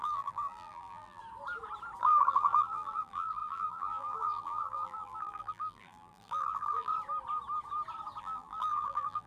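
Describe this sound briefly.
Zebra dove (perkutut) cooing.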